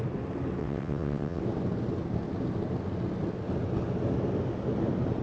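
Large electric fan running, a steady rush of air blowing onto a pan fire, with a faint hum underneath.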